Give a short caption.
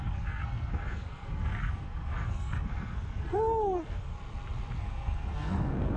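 Wind buffeting the microphone of a road bike riding at about 35 km/h, a loud, steady low rumble.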